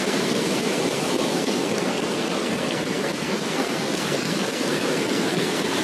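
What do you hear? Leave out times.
Steady rush of floodwater running across a flooded street, with rain falling.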